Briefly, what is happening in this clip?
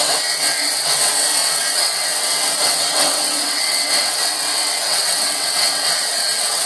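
Rotary carving tool handpiece running with a steady whine while its burr scratches into hard maple, carving a rosette.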